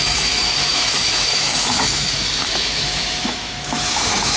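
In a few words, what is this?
cutting machine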